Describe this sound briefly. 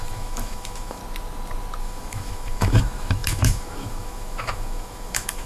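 Scattered small clicks and knocks.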